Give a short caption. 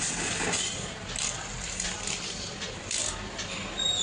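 Slate pencils being crushed into chunks and powder.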